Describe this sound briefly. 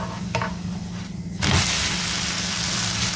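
Crepe sizzling in a hot frying pan.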